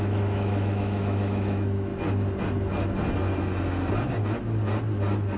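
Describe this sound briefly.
Volkswagen Golf GTI TCR race car's turbocharged four-cylinder engine running at a steady pitch, heard from inside the stripped cabin, with a few knocks and rattles.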